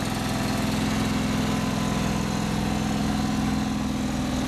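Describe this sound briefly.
John Deere 425 riding mower's 20 hp liquid-cooled V-twin engine running steadily as the mower is driven across the lawn.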